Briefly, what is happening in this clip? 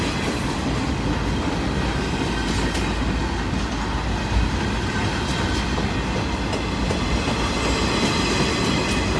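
Freight train cars rolling past close by.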